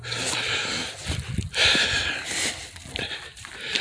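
Footsteps crunching through dry leaf litter on a rocky woodland trail, in about three uneven stretches.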